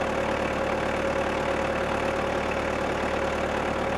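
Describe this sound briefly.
A vehicle engine idling steadily.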